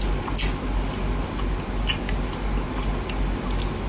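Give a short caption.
Fingers picking apart a curry-coated fish on a steel plate, with close-up eating sounds: soft wet squishes and scattered sharp clicks.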